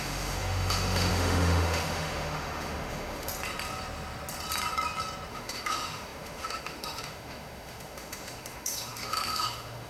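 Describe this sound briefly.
A crow pecking at and pushing a small glass bottle on asphalt.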